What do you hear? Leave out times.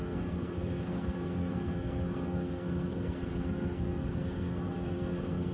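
Mercury 40 outboard motor running steadily under load through a jet-drive unit while the boat is held on a mooring line: a bollard-pull thrust test.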